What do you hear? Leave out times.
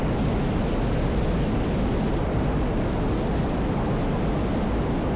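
Fast water rushing and splashing as it pours down past a stone wall, a loud steady noise with no break.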